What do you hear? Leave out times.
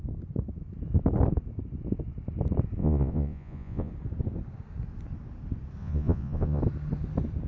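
Jet engines of a Caribbean Airlines Boeing 737-800 on landing approach.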